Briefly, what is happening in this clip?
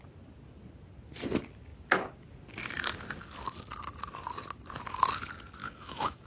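Glossy slime squeezed and kneaded by hand, crackling and squelching in bursts with wavering squeaks.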